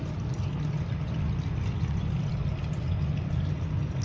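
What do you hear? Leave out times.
Tap water running steadily into a ceramic washbasin and draining down through the waste and bottle trap: a continuous trickle with a low rumble, run to check the trap for a leak.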